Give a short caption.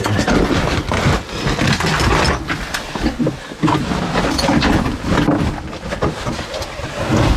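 A person crawling over rough lava rock: irregular scraping and shuffling of knee pads, clothing and gear against the rock, with scattered knocks.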